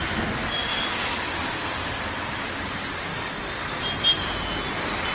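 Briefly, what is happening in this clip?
Broad-gauge passenger train coaches rolling past with their wheels squealing.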